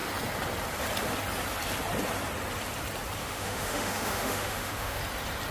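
Small surf washing in over a flat sandy beach: a steady, unbroken wash of breaking water, with a low rumble of wind buffeting the microphone.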